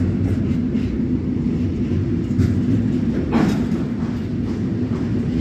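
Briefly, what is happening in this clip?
Intermodal freight train of semi-trailers on pocket wagons rolling steadily past: a continuous rumble of wheels on rail with a steady hum, and a few sharp wheel clacks along the way.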